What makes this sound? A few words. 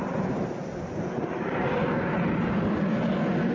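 jet engine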